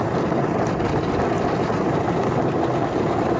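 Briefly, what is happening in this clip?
Toy car's wheels rolling and rumbling down cracked asphalt, a steady rough noise.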